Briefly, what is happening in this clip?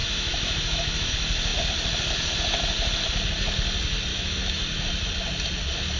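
Riding noise from a Suzuki Shooter FV110 underbone motorcycle under way: a steady low wind rush on the camera's microphone over the small single-cylinder engine, with a couple of brief knocks.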